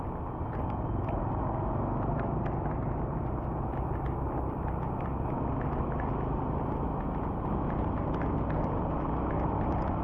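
Steady road noise of travelling along a wet highway in rain, dense and low, with faint scattered ticks throughout.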